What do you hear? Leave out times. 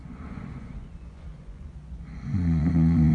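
A sleeping person snoring.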